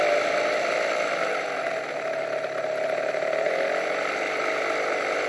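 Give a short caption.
Honda NSR150 two-stroke single-cylinder motorcycle engine pulling away from a stop.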